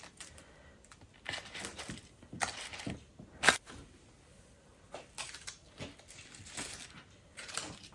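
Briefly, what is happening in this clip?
Evergreen greenery being handled and arranged: faint, scattered rustling and crackling with a few sharper clicks.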